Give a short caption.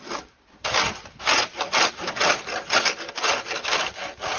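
Snow shovel scraping over snow-covered wooden deck boards in long pushes, broken by brief pauses.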